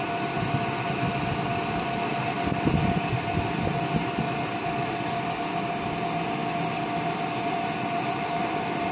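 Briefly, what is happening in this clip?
Diesel railcar idling at a station platform: a steady hum with one held tone.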